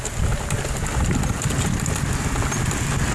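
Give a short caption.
Low rumbling handling noise from a hand-held phone being carried while walking, with scattered faint clicks of footsteps on paving.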